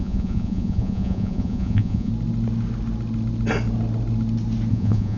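A steady low hum, with one brief sharp noise about three and a half seconds in.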